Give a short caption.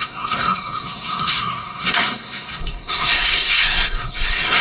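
Scattered light knocks and clicks.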